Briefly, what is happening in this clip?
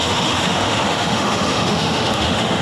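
Battery-powered Takara Tomy Plarail toy train running on plastic track.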